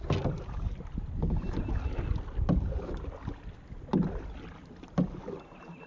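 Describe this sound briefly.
Canoe being paddled with an aluminium-shafted paddle.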